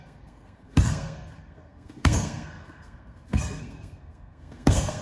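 Bare fists landing straight punches on a heavy punching bag: four solid thuds about a second and a bit apart, each dying away in a short echo.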